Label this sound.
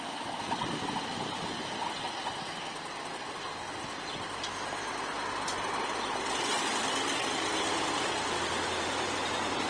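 truck engine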